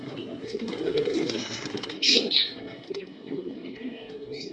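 Male magpie pigeon cooing, a steady rolling low coo. A short, louder high-pitched noise cuts in about two seconds in.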